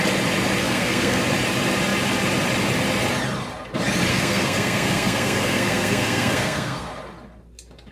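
Ninja countertop blender running loud as it blends a smoothie of fruit, ice and water. It runs in two bursts with a brief drop about three and a half seconds in, then winds down near the end.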